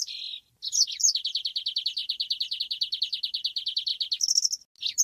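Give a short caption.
Male streaked weaver (manyar) singing in full voice.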